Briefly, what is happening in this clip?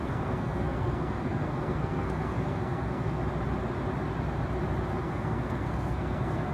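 Steady cabin noise of a Boeing 747-400 in flight: the constant rumble of its General Electric turbofans and the airflow past the fuselage, heard from a window seat near the wing.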